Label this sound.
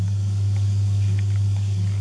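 aquarium pump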